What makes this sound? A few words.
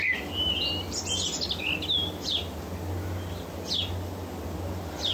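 bird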